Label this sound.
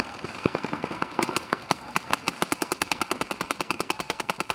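paintball marker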